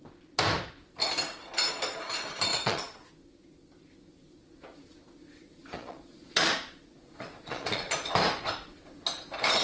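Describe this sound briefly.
Metal hand tools clattering and clinking in irregular bursts, with a few single sharp knocks, as tools are handled and sorted.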